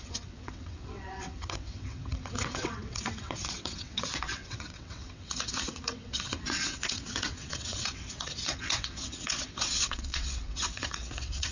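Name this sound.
paper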